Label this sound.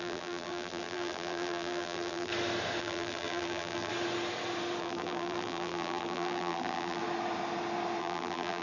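shop vac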